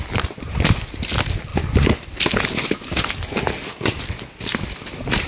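Footsteps of a person walking quickly along a forest dirt path, about two steps a second, with leafy undergrowth brushing past.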